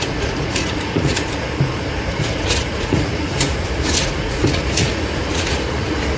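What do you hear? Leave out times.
Protective plastic film being peeled off a metallic-finish amplifier front panel: a crackling, crinkling sound with many small clicks and taps.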